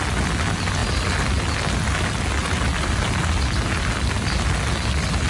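Steady rain falling on foliage and wet ground, an even hiss with a low rumble beneath it.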